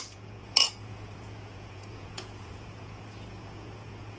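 Metal spoon clicking twice against a stainless steel tray as rice stuffing is pushed into a raw chicken leg, then a couple of faint handling ticks over a low steady hum.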